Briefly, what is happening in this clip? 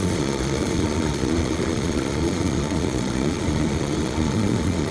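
Redmond glass electric kettle boiling a water-and-vinegar descaling solution: a steady low rumble of water at a rolling boil.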